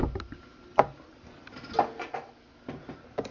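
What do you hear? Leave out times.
A series of short, irregular knocks and taps from things being handled and set down on a wooden desk.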